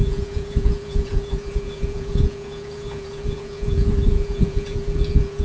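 A steady hum with irregular low thumps and rumbles that come in clusters, heaviest near the start and again in the last couple of seconds.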